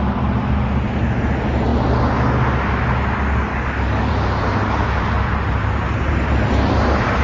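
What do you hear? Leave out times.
Road traffic on a highway: cars passing one after another, their tyre and engine noise swelling and fading with each pass.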